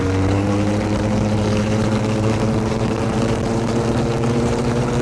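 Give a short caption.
A four-wheeler (ATV) engine running while riding.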